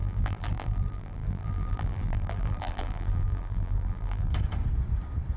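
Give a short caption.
Volvo L350F wheel loader's diesel engine running under load as the machine backs away from the rock pile with a full bucket, its reversing alarm giving repeated short single-pitch beeps. Sharp knocks and rattles sound over the low engine rumble.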